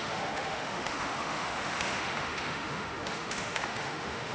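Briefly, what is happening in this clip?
Ice hockey play: skates scraping the ice and sticks clacking against the puck and each other.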